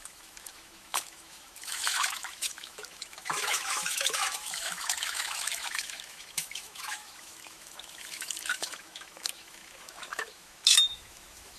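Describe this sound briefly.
Wet trickling and squelching as a raw duck carcass is gutted and cleaned by hand, in two longer spells, with scattered light taps.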